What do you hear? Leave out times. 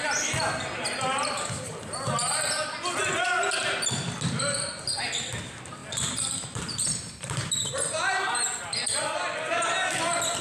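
Spectators' voices and shouts in a large gym, with a basketball bouncing on the hardwood court now and then during live play.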